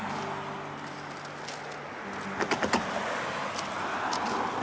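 Cars driving past on the road: engine hum and tyre noise, with one car's tyre noise building to its loudest about four and a half seconds in.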